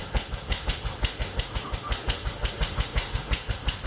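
A small engine running steadily with an even thumping, about four to five beats a second.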